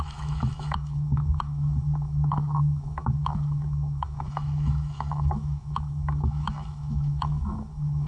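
Pool water lapping and sloshing against an action camera's waterproof housing at the water surface, heard muffled through the case as a steady low rumble with frequent small sharp slaps and clicks of ripples hitting the housing.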